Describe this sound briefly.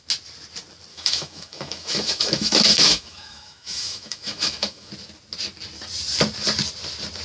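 Large cardboard box being worked open by hand: tape and flaps being cut and pried.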